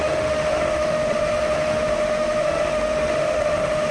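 FPV quadcopter's brushless motors and propellers whining loudly at one steady pitch as it cruises at constant throttle, over a rushing noise of airflow on the onboard camera's microphone.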